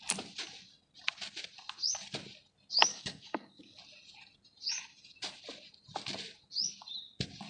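Lumps of dry red dirt crumbling in the hands and pouring down onto a heap of loose dirt in a basin: irregular crackles and clicks with short hissing pours.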